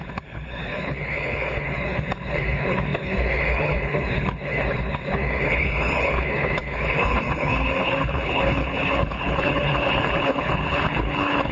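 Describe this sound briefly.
Unlimited hydroplane's turbine engine running at speed, heard from inside the cockpit with wind and water noise.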